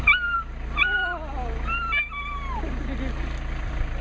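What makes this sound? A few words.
dog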